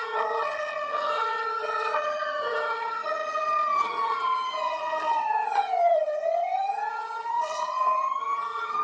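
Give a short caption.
Emergency vehicle sirens on an arriving fire engine.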